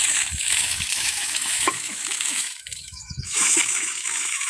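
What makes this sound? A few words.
pouring water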